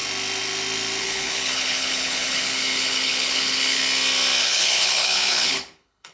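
Battery-powered press gun running its motor for about six seconds to press a press-fit fitting onto copper pipe. Its note steps lower about one and a half seconds in, and it cuts off suddenly when the press cycle is done and the fitting is made.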